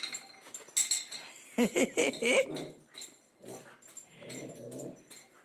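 Young dog playing with a nylon Nylabone chew toy on a hard tile floor: the toy and her claws click and clatter on the floor, with a few short whines about two seconds in and low play growls later on.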